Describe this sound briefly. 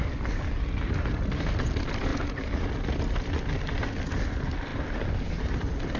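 A mountain bike riding down a rocky dirt trail, heard through a GoPro's microphone: steady wind rumble on the mic and tyre noise on dirt and rock, with frequent clicks and rattles from the bike over bumps.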